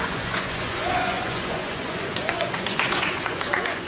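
Indistinct background voices over open-air ambience, broken by a few short, sharp clicks or claps.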